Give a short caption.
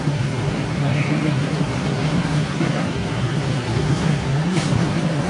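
Steady low mechanical hum, like distant road traffic, over outdoor noise.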